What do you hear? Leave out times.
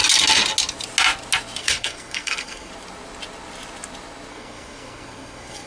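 Hard plastic kit parts clicking and clattering as they are handled.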